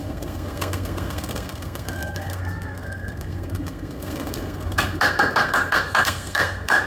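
A rapid run of about fourteen sharp claps, about five a second, starting a little past the middle and stopping just before the end.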